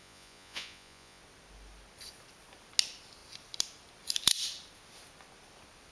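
Metal clicks from a 9-inch AKC swinguard bayonet switchblade stiletto being closed by hand: a few single clicks, then a quick cluster of sharp snaps about four and a half seconds in, the loudest, as the blade folds down into the handle.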